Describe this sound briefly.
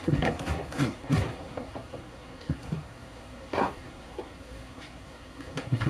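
Scattered light clicks and knocks of an HP ProBook 6570b laptop's screen panel being handled and turned over on a wooden desk, with a screwdriver set down among them.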